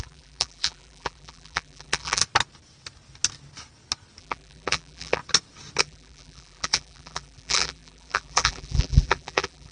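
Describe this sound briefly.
Scissors snipping through a toy car's cardboard-and-plastic blister package.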